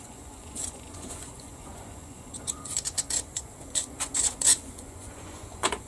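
Small plastic model-kit parts clicking and tapping lightly as they are handled and dry-fitted together by hand, a run of light clicks in the second half and one sharper click near the end.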